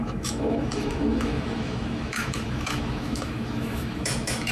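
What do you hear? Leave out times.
Small clicks and scrapes of a screwdriver prying inside a condenser microphone's body to work its stuck circuit board loose.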